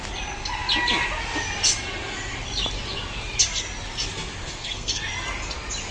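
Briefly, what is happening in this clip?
Domestic chickens clucking faintly while they forage.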